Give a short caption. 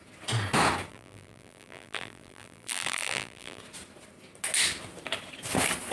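Household handling noises in a small room: a string of short knocks, clatters and rustles, about eight in all.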